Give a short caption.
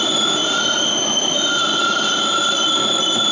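Kawasaki R142A subway car running at speed, heard from inside the car.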